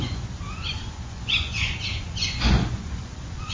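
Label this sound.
birds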